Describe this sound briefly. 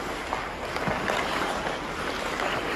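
Ice hockey skates scraping and carving across an outdoor rink, a continuous hiss, with a few sharp clacks of sticks on the puck or ice.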